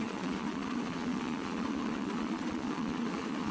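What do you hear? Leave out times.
Bamboo train (norry) travelling along the rails, its small petrol engine running at a steady drone.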